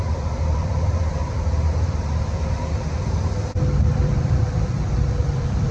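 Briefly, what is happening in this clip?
Steady low rumble of interstate traffic.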